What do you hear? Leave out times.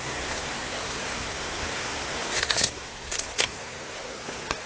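Steady, even hum of a mass of honeybees flying around an opened hive, with a few sharp knocks from the hive being worked.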